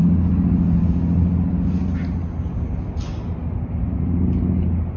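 Low, steady engine rumble of a motor vehicle, with a deep hum, fading away near the end.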